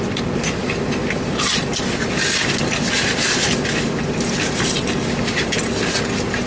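Fried fast food being handled and eaten from a takeout container: a scattered run of small crackles, scrapes and crinkles as the food and packaging are picked at and bitten into, over a steady low hum in the car's cabin.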